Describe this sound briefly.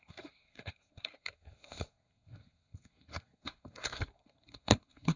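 Handling noise from a phone held against the body: irregular rustling, scraping and tapping on the microphone.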